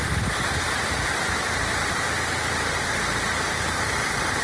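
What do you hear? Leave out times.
Steady road and traffic noise at the closed crossing.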